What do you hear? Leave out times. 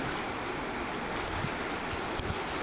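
River whitewater rushing loudly and steadily through a rapid, with a few brief knocks now and then.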